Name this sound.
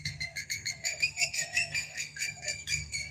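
bird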